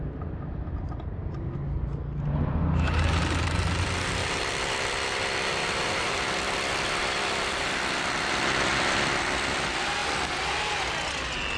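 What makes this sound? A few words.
power tool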